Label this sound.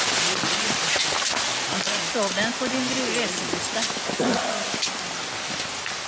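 footsteps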